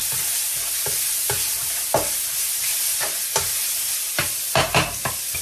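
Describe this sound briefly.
Ground spice paste sizzling in hot oil in a non-stick wok, stir-fried until fragrant.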